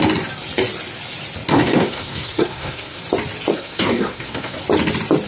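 Sliced onions and ginger-garlic paste sizzling in hot oil in a kadai, being fried until the raw smell of the paste goes. A spatula scrapes and knocks against the pan at irregular moments, about once a second, as the mixture is stirred.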